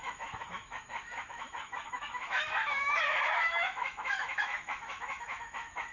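A rooster crowing once, a wavering call of just over a second near the middle, with faint ticking in the background.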